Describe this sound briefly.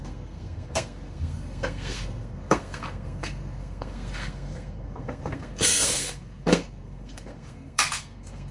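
Cordless drill-driver run in short bursts to back out the scooter's body-panel screws.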